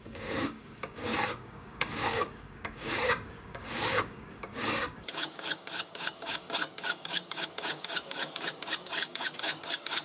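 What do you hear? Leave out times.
A hacksaw blade sawing through a thin brass strip in quick back-and-forth strokes.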